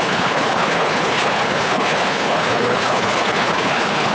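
A fast river rushing over boulders in white-water rapids: a steady, even rush of water with no let-up.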